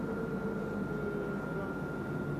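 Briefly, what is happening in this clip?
Tram in motion, heard from inside the passenger car: a steady rumbling ride noise with a constant high whine over it.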